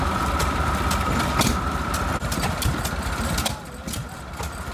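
Antique stationary gas engines running a belt-driven wood-cutting wheel as a log is held against it: a steady whine with sharp, irregular engine beats. About three and a half seconds in, it drops to the quieter running of hit-and-miss engines.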